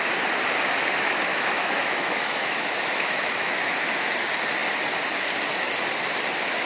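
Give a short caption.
Shallow, fast mountain river running over rocks and stones: a steady, unbroken wash of water noise.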